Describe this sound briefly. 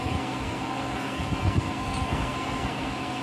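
Steady mechanical hum of a fan or air conditioner running in the room, even and unchanging.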